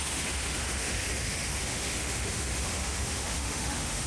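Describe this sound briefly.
Steady splashing rush of a park fountain's water jets falling into its basin, with a low rumble underneath.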